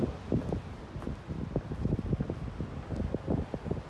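Wind buffeting the microphone in uneven gusts, a rumbling noise that rises and falls.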